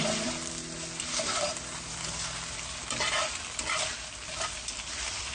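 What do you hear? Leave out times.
Spaghetti sizzling in a stainless-steel skillet while it is tossed and stirred with metal tongs.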